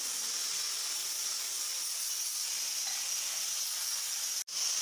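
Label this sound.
power tool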